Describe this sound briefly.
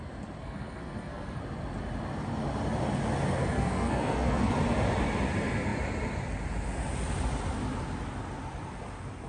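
City street traffic: cars passing one after another.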